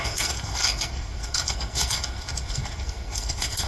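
A clear plastic budget binder being set down and handled: faint plastic crinkling with scattered light clicks and taps, the sharpest about half a second in.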